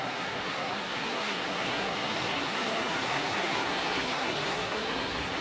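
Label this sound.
surf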